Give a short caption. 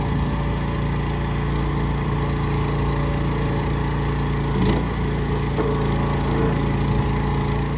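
Small engine of an AGROTK YSRT14 mini tracked skid steer running while the machine is driven, its note rising and falling with throttle and load.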